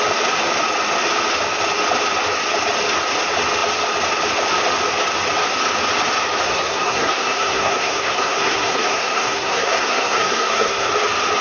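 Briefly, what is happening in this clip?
Mini portable borewell drilling machine running steadily as it drills, its motor and drive turning the drill pipe: an even, rattly mechanical noise with a steady high whine over it.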